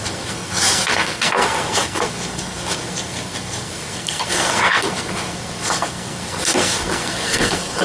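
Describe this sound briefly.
A dog's claws clicking and scuffing on a hardwood floor as it moves about, with a light plastic cup being nosed and knocked across the floor, in irregular clusters of short clicks with quiet gaps between.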